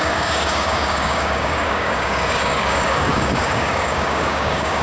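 Diesel-electric locomotive LDE GM 1132 (class 65) running with a steady engine drone as it moves slowly along the platform.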